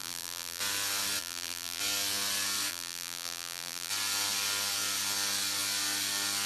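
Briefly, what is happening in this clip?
Large Tesla coil firing: its sparks arcing through the air make a loud, steady electric buzz that starts abruptly.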